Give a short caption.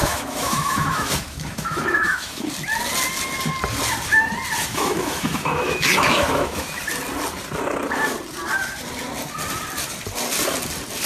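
Maltese puppies yipping and whining in short high-pitched cries while they wrestle and play-fight.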